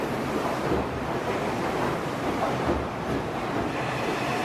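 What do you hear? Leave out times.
Odakyu Romancecar limited express train running into an underground platform and slowing: steady wheel rumble echoing off the station walls.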